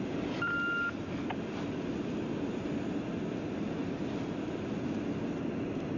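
Steady low rumble of a fire engine running its pump to feed a hose stream onto the burning semi-trailer. One short high beep sounds about half a second in.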